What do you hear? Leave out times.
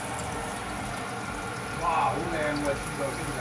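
Steady sizzling and light crackle of chopped garlic and onion frying in oil in a nonstick wok.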